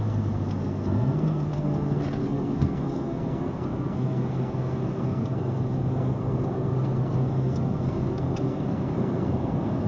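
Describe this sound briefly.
Honda Civic Type R's turbocharged four-cylinder engine pulling at mid revs, heard from inside the cabin over tyre and road noise.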